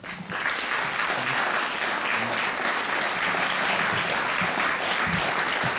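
Audience applauding: a few scattered claps at first, swelling about half a second in into steady, dense applause that eases slightly near the end.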